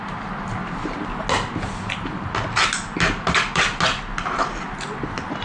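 A quick run of about ten sharp clicks and clinks from a metal fork knocking against a plastic plate and the tabletop while noodles are eaten and set down.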